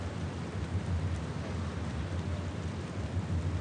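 Steady background noise, an even hiss with a low rumble underneath and no distinct events.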